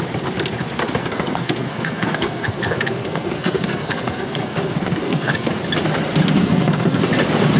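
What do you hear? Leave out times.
Miniature steam railway train running, heard from an open passenger coach.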